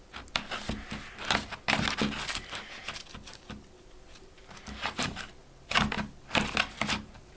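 Irregular clicks, taps and rustles of plastic tweezers and a kraft-paper envelope being handled as pom-poms are put into the envelope, over crinkly tissue paper.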